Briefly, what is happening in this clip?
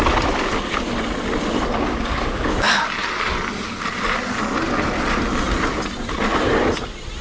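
Mountain bike rolling fast down a dirt flow trail: a steady rush of tyre and wind noise with low rumble, and knocks and rattles from the bike over bumps several times.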